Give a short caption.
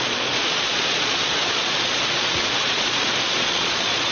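Water pouring over a low weir in a wide cascade, a loud, steady rushing.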